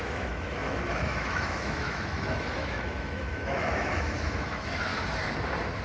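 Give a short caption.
Freight train of covered hopper wagons rolling past close by at a level crossing: a steady rumble of steel wheels on the rails.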